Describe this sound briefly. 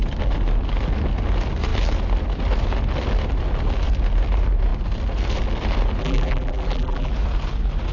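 Heavy rain pelting a car's windshield and roof in a thunderstorm core, a dense steady patter full of sharp individual drop strikes, over a steady low rumble.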